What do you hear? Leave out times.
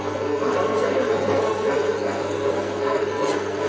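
Alveored electric meat grinder running steadily under load, its motor humming as it minces chunks of meat.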